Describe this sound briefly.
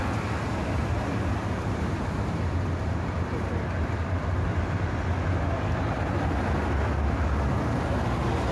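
Road traffic on a multi-lane road: a steady low rumble of cars and vans going by, swelling and fading as individual vehicles pass.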